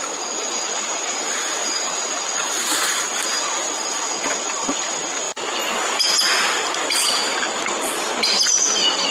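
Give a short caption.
Pale-mandibled aracari calling.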